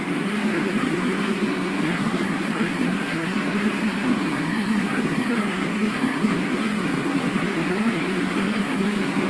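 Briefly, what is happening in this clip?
Steady, unbroken rushing of river water, an even noise with no change in level.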